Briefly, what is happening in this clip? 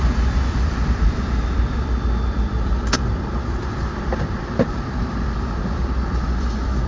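Ride inside a moving city bus.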